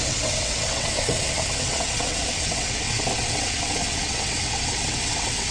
Sound effects > Natural elements and explosions
A sink water pouring into a kettle.